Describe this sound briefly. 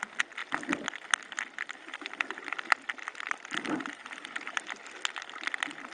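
Water gurgling and sloshing around a camera used while snorkelling, with a constant fine crackle of small clicks.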